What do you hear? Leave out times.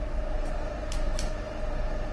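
Steady electrical hum with a held mid-pitched tone, and a few light clicks and taps from a caliper being handled against a mortar cylinder and a pen set down on the bench.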